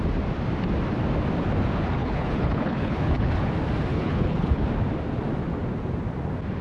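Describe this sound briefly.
Rushing whitewater of a steep river rapid, heard close up from a kayak on the water.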